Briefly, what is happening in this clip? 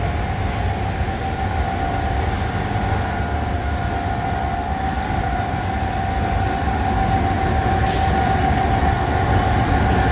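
Steady mechanical hum.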